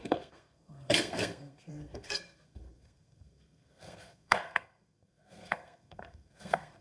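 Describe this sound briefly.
Kitchen knife cutting peeled bottle gourd on a wooden cutting board.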